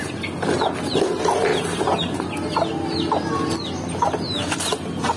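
Caged chickens clucking while chicks peep over and over in short, high, falling chirps, with a few light knocks.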